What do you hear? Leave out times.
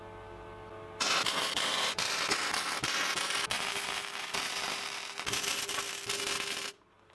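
Electric arc welder tacking steel.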